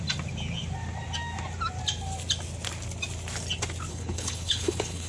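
Chickens eating grain from a feeding pan: many quick ticks of beaks pecking at the grain and pan, with short soft clucks now and then. A steady low hum runs underneath.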